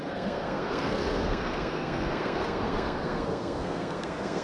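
Steady rush of river water flowing over a riffle, with wind rumbling on the microphone.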